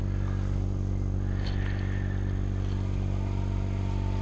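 Wood lathe's motor running steadily at low speed: a constant hum.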